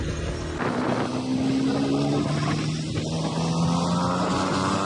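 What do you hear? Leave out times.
Small Honda motorcycle engine running while being ridden.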